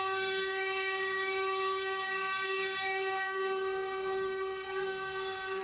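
Truck horn sounded in one long, unbroken blast at a single steady pitch.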